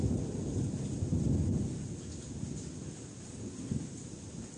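Thunder rumbling over steady heavy rain, the rumble fading away after about two seconds.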